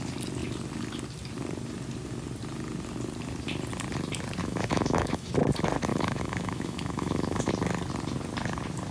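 Young tabby kitten purring steadily in a continuous low rumble, with a brief thump about halfway through.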